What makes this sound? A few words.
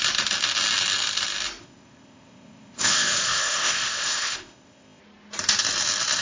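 arc welder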